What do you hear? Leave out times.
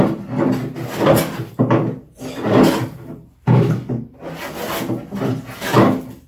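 Veritas low angle jack plane, its blade unsharpened straight out of the box, taking shavings off a rough maple slab.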